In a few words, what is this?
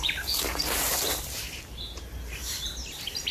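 bird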